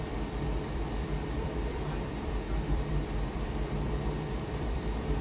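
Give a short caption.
Steady drone of a GO Transit bus cruising at highway speed, heard from inside the bus: engine hum with a low rumble of tyres on the road.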